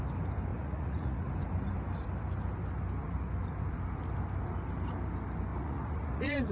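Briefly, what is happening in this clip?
Steady low rumble of an idling car, heard from inside the car, holding an even level throughout.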